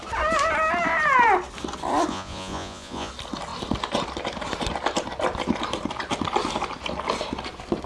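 Newborn puppy crying: one high, wavering cry of about a second and a half that falls in pitch as it ends, then a short second cry. After that come rapid wet licking smacks as the mother dog licks the newborn clean.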